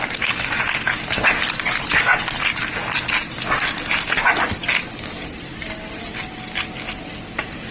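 Gloved hand squeezing and kneading a wet mixture of butter, oil, egg and yogurt in a glass bowl: faint, irregular squelches that stop about four and a half seconds in.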